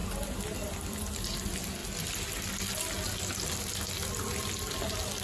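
Marinated meat sizzling and crackling in an electric grill pan, a steady hiss scattered with small pops, with a few sharper clicks as metal tongs turn the pieces.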